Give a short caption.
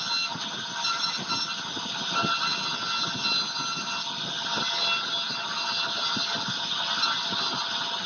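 CNC router spindle whining steadily as its bit carves a relief pattern into a wooden board, with several high tones held throughout and short irregular low knocks.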